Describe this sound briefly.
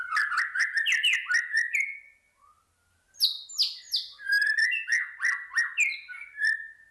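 White-rumped shama (murai batu) singing.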